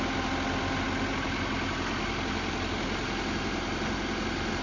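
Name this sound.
backhoe engine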